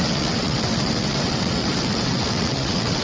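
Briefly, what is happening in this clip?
Steady rush of fast-flowing river water, an even roar that holds unchanged throughout.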